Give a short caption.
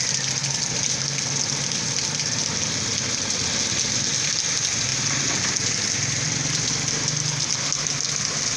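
Heavy rain falling steadily on the pavement and the flooded street, a dense even hiss. A vehicle engine hums underneath it at times.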